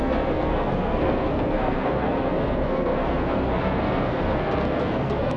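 Electric motor and propeller of a small homemade RC airplane running steadily, heard from the camera on board, with wind rushing over the microphone.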